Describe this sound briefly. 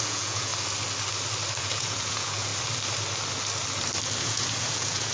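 Steady, quiet sizzle of syrup-coated rice in a hot pan on the stove.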